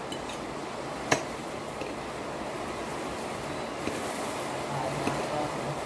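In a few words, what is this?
fork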